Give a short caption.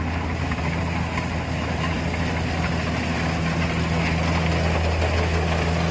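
Kubota DC-105X crawler combine harvester running steadily while harvesting rice: a continuous low engine hum with machinery noise over it.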